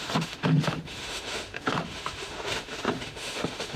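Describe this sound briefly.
Plastic bubble wrap crinkling and rustling as it is pulled open by hand.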